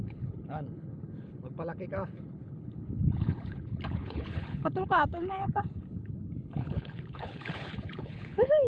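Shallow seawater splashing and sloshing in several noisy spells as a person wades and reaches by hand into seagrass shallows, with short voices calling in between and one drawn-out call near the end.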